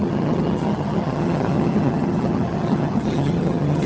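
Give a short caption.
Cabin sound of a Mercedes-Benz Citaro G articulated bus under way, its OM 457 hLA diesel and Voith automatic gearbox running with a steady low hum.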